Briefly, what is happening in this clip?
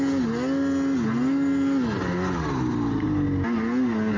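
Mountain snowmobile engine revving up and down again and again as the sled works through deep powder, heard close from the rider's seat.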